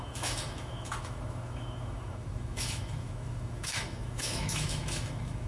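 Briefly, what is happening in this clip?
A crow moving about on a wire cage top: scattered faint clicks and taps.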